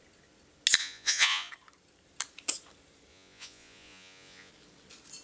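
An aluminium can of Monster Energy being cracked open: a sharp pop of the tab about half a second in, followed by a brief fizz, then a couple of sharp clicks as the can is handled.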